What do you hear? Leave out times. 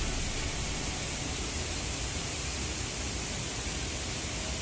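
Steady rushing of a large waterfall in heavy flow, an even hiss with no change in level.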